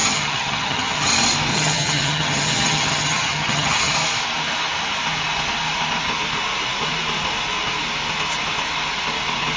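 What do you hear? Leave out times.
Wood lathe spinning a chair-leg blank while a hand-held chisel cuts it: a loud, continuous rasping scrape of the steel edge on the turning wood, broken by a few brief pauses as the tool lifts off.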